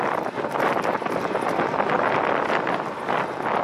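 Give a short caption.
Wind buffeting the microphone of a camera mounted on a moving road bike, a steady fluttering rush of air.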